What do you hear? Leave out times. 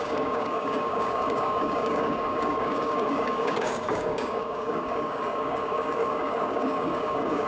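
Motor-driven soap stamping press with a flywheel, running with a steady hum, with a few sharp clacks as the die strikes the soap.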